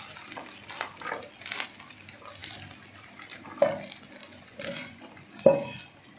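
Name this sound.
spatula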